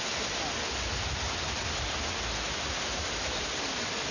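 Steady, even rushing roar of a waterfall.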